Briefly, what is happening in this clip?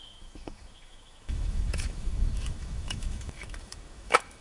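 Axe splitting firewood rounds.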